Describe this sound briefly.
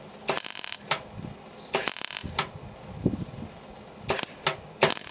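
Welding arc crackling in short bursts, run after run of stitch or tack welds, as a steel reinforcing patch is welded onto a crushed Mazda MX-5 sill jack point.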